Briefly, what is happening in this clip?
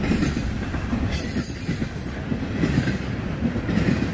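Freight train cars rolling past loud and steady, a low rumble with a running string of clacks as the steel wheels cross rail joints, and now and then a faint wheel squeal.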